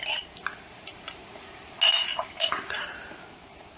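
A spoon clinking and scraping against a dish as applesauce is scooped up: a few light clinks at the start, a sharper cluster of clinks about two seconds in, then quiet.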